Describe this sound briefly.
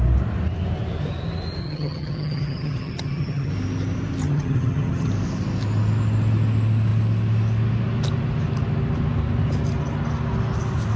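A steady low mechanical hum, as of a motor running.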